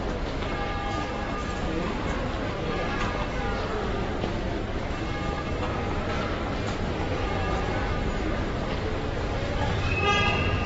“Walk to outdoor market on Saturday one year later in the time of covid19” Soundwalk
Chapter CLXXII of Ascolto il tuo cuore, città. I listen to your heart, city.
Saturday, May 15th, 2021. Walk in the open-door square market at Piazza Madama Cristina, district of San Salvario, Turin, one year and two months days after emergency disposition due to the epidemic of COVID19.
Start at 11:57 a.m., end at h. 00:15 p.m. duration of recording 18’16”
As binaural recording is suggested headphones listening.
The entire path is associated with a synchronized GPS track recorded in the (kml, gpx, kmz) files downloadable here:
go to similar soundwalk, one year before: 78-Walk to outdoor market on Saturday